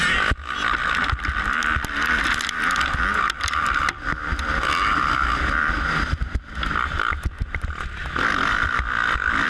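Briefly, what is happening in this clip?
Kawasaki KX250F four-stroke single-cylinder motocross engine running hard under racing throttle, its note rising and falling and dropping away briefly several times, mixed with heavy wind buffeting and crackling on the helmet-mounted microphone.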